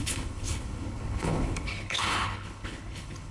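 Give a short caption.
Belt grinder running, grinding the rusted blade of an old Bowie knife held in a bevel jig: a steady hiss over the motor's low hum.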